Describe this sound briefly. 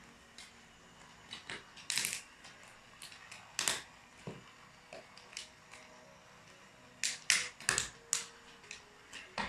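Small plastic toy train cars and track cracking and snapping under stiletto-heeled boots, in irregular sharp cracks.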